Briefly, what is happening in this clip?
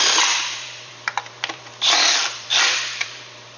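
A handheld power tool on a long extension running in the intake-manifold bolts in short bursts, about fifteen times, with small clicks between the runs.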